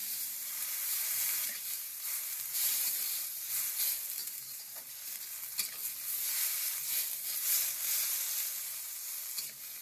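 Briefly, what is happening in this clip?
Bean sprouts, quail eggs and chilies sizzling in a stainless steel wok while a slotted metal spatula stirs and scrapes them, with short clinks of metal on metal.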